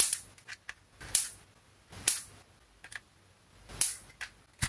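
Electric mosquito racket's high-voltage mesh arcing: sharp spark snaps about once a second, six in all, one faint, as a screwdriver shorts across the grid. The repaired racket is sparking again.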